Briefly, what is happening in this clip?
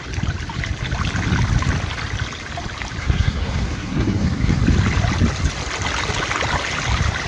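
Floodwater running over a street, with wind buffeting the microphone.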